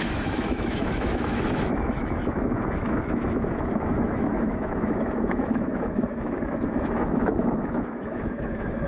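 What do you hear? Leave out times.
Coyote electric ATV rolling down a rough dirt-and-rock trail: a steady rumble and rattle from the tyres, suspension and frame.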